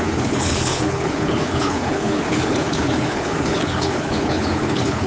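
Steady hum of an electric air cooler's fan running, under scattered light clinks of spoon and chopsticks on bowls. A short hiss comes about half a second in.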